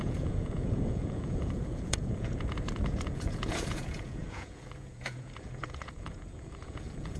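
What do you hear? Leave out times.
Trek Fuel EX 8 full-suspension mountain bike ridden fast on dirt singletrack, heard from a helmet camera: a steady low rush of wind and tyre rumble, with frequent clicks and rattles from the bike over bumps.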